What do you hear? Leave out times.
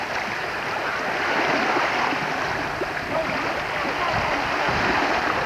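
Steady rush of water and wind on a camcorder microphone.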